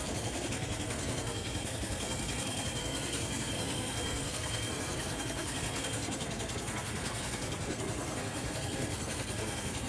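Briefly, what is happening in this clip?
Helicopter heard from inside the cabin: a loud, steady drone of rotor and engine with a constant high whine.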